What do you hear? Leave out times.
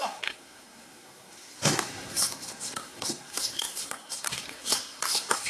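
Table tennis ball being struck back and forth.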